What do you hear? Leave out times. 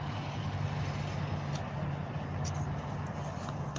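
Steady low hum of an idling vehicle engine.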